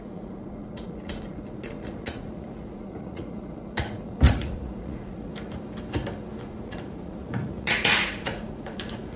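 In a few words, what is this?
printer parts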